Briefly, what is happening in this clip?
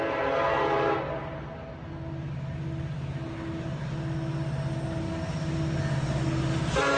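Horn of CN 8007, an EMD SD70M-2 diesel locomotive, sounding a series of blasts, including a long, long, short, long sequence like a grade-crossing signal, as the train approaches.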